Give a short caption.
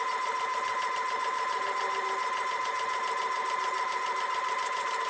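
Workshop machine tools running in turn.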